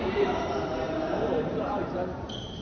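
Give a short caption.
Badminton rally in a sports hall: sharp racket hits and footfalls on the court over people talking.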